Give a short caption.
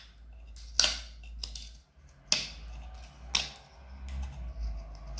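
Carving knife slicing shavings off a small wood branch.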